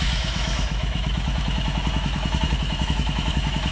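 Motorcycle engine idling steadily just after being started, with a fast, even beat of firing pulses.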